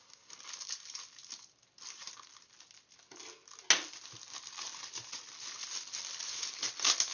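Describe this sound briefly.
Clear plastic wrap crinkling and tearing as it is pulled off a tablet's leather-look case, starting after a moment of silence, with a few sharp snaps along the way.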